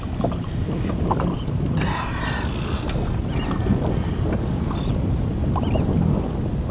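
Choppy water lapping and slapping against the hull of a small open boat, over a steady low rumble.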